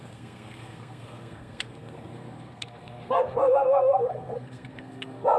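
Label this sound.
dog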